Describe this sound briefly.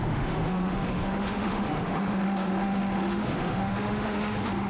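Rally car engine under hard acceleration, heard from inside the cabin.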